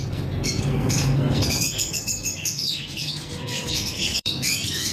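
Caged peach-faced lovebirds chattering, a dense run of shrill, rapid chirps and squawks, with a momentary break about three-quarters of the way through.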